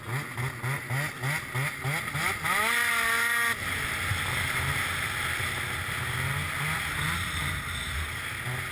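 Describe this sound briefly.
Arctic Cat ZR 900 two-stroke snowmobile heard from the rider's seat. A few short throttle blips near idle give way to quick pulsing revs.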